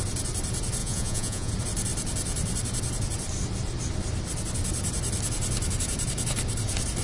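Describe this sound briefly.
Red coloured pencil scratching steadily on paper as an area of a drawing is coloured in.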